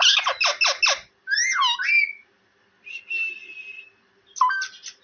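Indian ringneck parakeet calling: a quick run of short, sharp, high squawks, then one warbling up-and-down call about one and a half seconds in. A fainter thin call and a few clicks and chirps follow near the end.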